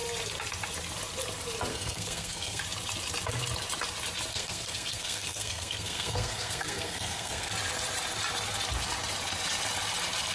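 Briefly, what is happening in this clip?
Chopped onion and garlic sizzling in hot oil in a wok.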